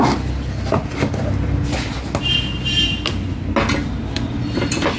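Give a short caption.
Small hard clicks and taps of phone parts and tools being handled on a workbench mat during a phone LCD swap, about half a dozen spread irregularly, over a low steady hum.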